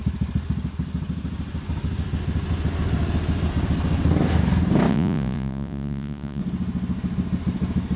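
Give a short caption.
Honda Scoopy's single-cylinder scooter engine, bored up to 53 mm and fitted with a BRT T1 camshaft, revved up and down repeatedly with the rear wheel spinning on the stand.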